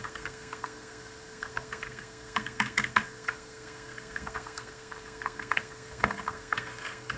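Computer keyboard being typed on, short runs of keystrokes with brief pauses between them, over a faint steady hum.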